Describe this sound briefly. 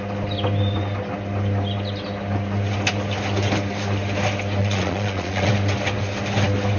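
Hoover Dynamic Next front-loading washing machine tumbling a wash load: the drum motor hums steadily while wet laundry turns and drops in the drum.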